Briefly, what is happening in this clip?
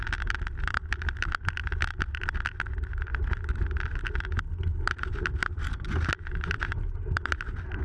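Bicycle rolling along a snow-covered road, picked up by a camera mounted low on the bike: a steady low rumble of tyre and wind noise with constant small rattles and clicks.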